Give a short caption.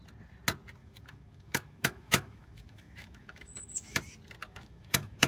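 Hammer driving a screwdriver against a carburetor's mixture-screw cap, trying to knock the cap off.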